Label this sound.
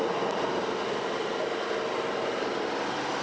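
jet engine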